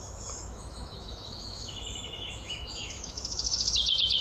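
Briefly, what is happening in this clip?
Several birds singing and chirping over a steady low background rumble.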